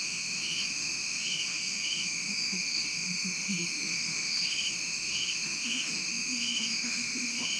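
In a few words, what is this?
insects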